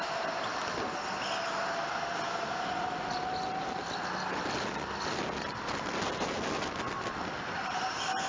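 Go-kart running at racing speed, heard from on board: a steady rushing drive noise with a thin motor whine that rises and falls slightly as the driver works the throttle through the corners.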